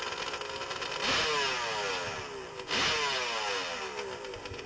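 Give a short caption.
Kawasaki 750 two-stroke triple hillclimb bike, heard from the rider's helmet.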